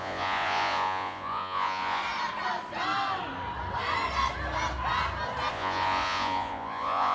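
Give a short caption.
A large group of teenage band members shouting and cheering together, loud and continuous.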